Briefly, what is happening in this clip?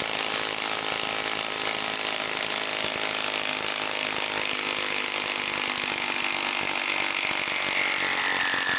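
Milwaukee M12 Stubby 1/2-inch impact wrench hammering without a break as it drives a long lag screw into a wooden stump, the tool working under heavy, sustained load.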